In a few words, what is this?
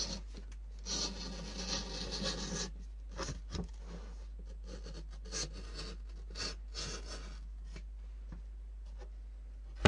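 paper rubbing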